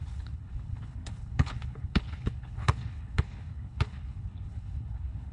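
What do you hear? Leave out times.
Basketball bouncing on an asphalt court, dribbled in runs of sharp bounces between free-throw shots, over a steady low rumble.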